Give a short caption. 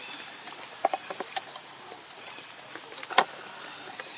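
Steady high insect chorus, a continuous buzz. Over it come scattered short clicks and rustles.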